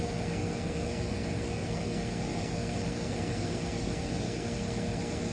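Steady low hum and hiss of background room noise, with one faint click near the end as a carburetor is fitted by hand.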